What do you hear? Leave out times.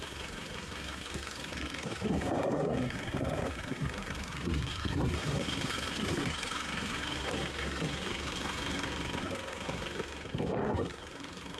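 Land Rover Defender's four-cylinder turbo diesel idling steadily with a rapid diesel clatter.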